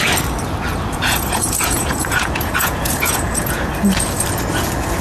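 Greyhound giving a few faint, short whimpers while playing, with light scattered clicks.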